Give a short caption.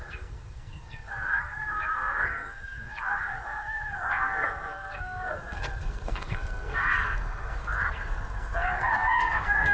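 Flock of domestic geese honking repeatedly.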